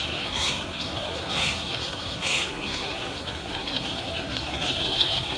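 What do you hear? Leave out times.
Small birds chirping and calling over steady outdoor ambience.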